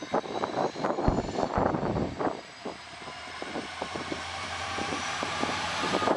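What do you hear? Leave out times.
Diesel locomotive GT561 approaching with a passenger train, its engine sound growing steadily louder as it nears.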